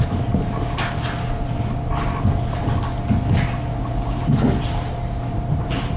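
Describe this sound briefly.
Kittens scampering and wrestling across a rug and floor: scattered, irregular thumps and scuffles over a steady hum.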